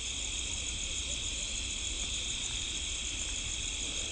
Beside the reservoir, traffic sound, Insect beeps, Dog Barking, Binaural recordings, Sony PCM D100+ Soundman OKM II